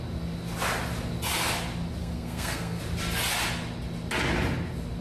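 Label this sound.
shovel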